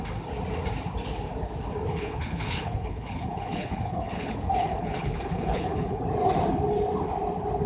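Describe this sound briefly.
Market–Frankford Line elevated train running at speed, heard from inside the car: a steady rumble of wheels on rail with a droning hum and a few sharp clicks.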